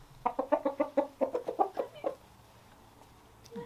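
Red rooster giving a fast run of short, pitched clucks, about seven a second, that slows slightly and stops a little after two seconds in: the staccato alarm clucking that roosters make at a perceived threat.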